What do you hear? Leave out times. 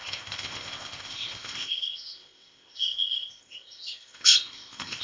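Rosy-faced lovebirds flapping their wings in short flights, in three bursts of wingbeats.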